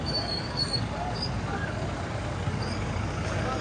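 Busy street traffic running at idle and low speed, with a crowd of people talking over one another indistinctly.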